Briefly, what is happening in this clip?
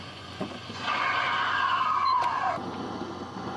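Breville Barista Express steam wand steaming non-dairy milk in a stainless steel pitcher.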